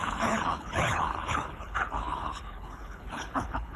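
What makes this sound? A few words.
dog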